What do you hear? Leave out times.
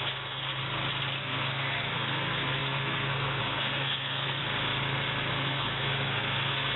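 Dosko compact commercial wood chipper running steadily as leafy branches are fed into it.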